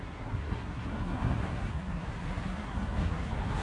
Bolton Hill, Baltimore, MD, USA - Park at night
Recorded using onboard zoom H4n microphones. Some crickets and traffic sounds.
23 October, 21:15